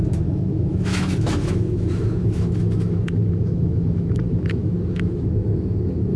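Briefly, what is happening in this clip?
Steady low rumble and hum inside a moving aerial ropeway cabin, with scattered sharp clicks and rattles throughout.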